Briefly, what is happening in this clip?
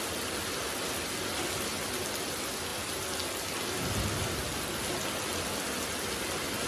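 Heavy rain pouring steadily onto leaves and a puddled paved lane.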